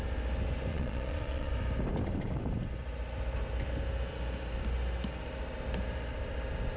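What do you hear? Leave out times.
Wind buffeting the microphone and plastic sheeting flapping on the lift basket's rails, over the steady hum of a boom lift's engine.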